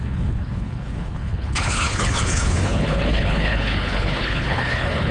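A motor vehicle's engine running nearby as a low rumble, joined suddenly about one and a half seconds in by a louder, hissing sound with a steady whine that keeps going.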